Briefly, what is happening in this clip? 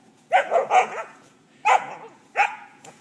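Dog barking in short bursts, often two to four barks in quick succession.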